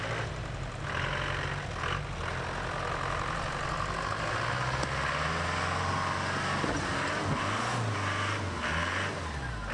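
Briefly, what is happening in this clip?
Land Rover Defender off-road engine running.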